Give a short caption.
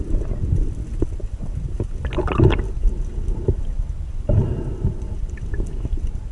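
Muffled underwater noise picked up by a submerged camera: water gurgling and rushing past it.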